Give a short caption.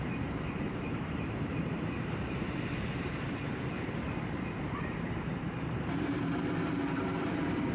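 Heavy machinery running steadily: a low mechanical hum under a rushing noise.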